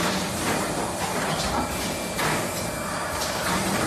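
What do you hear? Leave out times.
An automatic cup fill-and-seal machine running, with repeated sharp clacks and knocks from its moving stations and a steady hum underneath.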